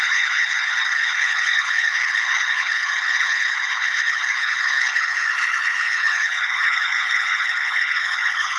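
Steady rushing jet noise from a Batik Air Airbus A320-214's CFM56 turbofans as the airliner touches down, the hollow tone in its hiss shifting slightly about five and a half seconds in.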